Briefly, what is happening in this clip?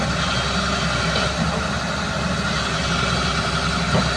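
Hyundai crawler excavator's diesel engine running steadily while its bucket is pressed against a tree trunk.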